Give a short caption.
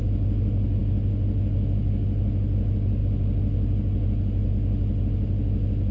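A Chevrolet pickup drag truck's engine idling steadily, heard from inside the cab.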